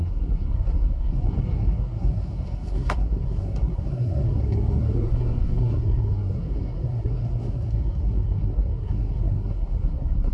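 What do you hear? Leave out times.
Steady low rumble of a big truck driving on a wet highway, heard from inside the cab: engine and tyre noise.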